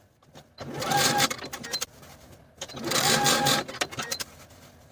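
Electric sewing machine running in two short bursts of about a second each, with a short pause between: a steady motor whine over a fast run of needle ticks as it bastes through denim chambray.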